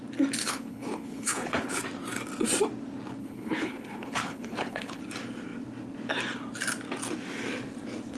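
Someone chewing Takis Habanero rolled tortilla chips: a string of irregular sharp crunches, with a hand picking more chips from a plastic bowl.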